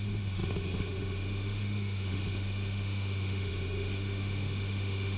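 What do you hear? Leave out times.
Caterpillar tractor's diesel engine running under load while pulling a cultivator through soil, heard from inside the cab.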